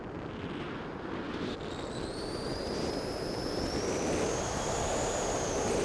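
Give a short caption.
R-Planes Pioneer FPV model plane's electric motor and propeller whining, heard from on board with air rushing over the airframe.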